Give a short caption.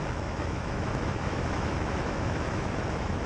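A 2013 KTM 125 Duke's single-cylinder four-stroke engine running at an even cruising speed, heard under heavy wind rushing over the microphone.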